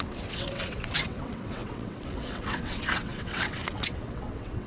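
Flex fillet knife slicing and scraping through raw tuna flesh and skin on a cutting board: irregular crisp scrapes, with two sharp clicks, about a second in and near four seconds.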